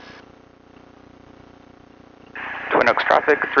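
A light aircraft's engine and propeller running steadily at low power, heard faintly as a hum through the headset intercom. About two and a half seconds in, a transmit hiss opens and a pilot's radio call begins.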